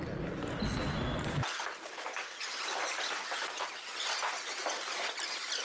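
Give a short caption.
Table tennis hall noise with scattered small clicks of play.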